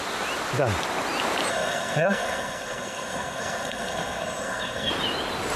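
A single sharp knock near the end: a wooden club striking an old dry coconut to crack its shell, the hollow sound of the strike being the sign that the shell is breaking.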